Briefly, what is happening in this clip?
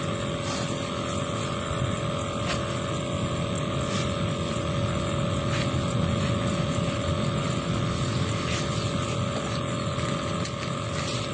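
Steady drone of a distant motor with wind rumbling on the microphone, and a few faint clicks.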